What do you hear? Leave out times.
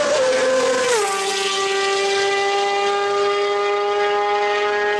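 Sport bike, likely a Honda CBR600RR, running its inline-four engine at high revs in a fast pass along a highway.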